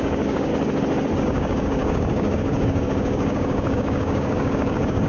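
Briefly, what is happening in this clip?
Self-propelled forage harvester running as it chops maize and blows it into a trailer, a steady high whine over the engine.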